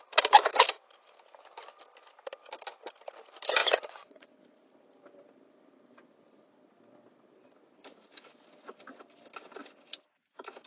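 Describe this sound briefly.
Clothes and bags rustling as they are handled and moved about on wardrobe shelves.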